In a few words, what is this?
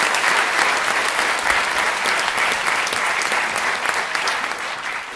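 audience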